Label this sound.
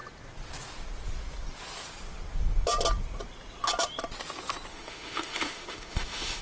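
cups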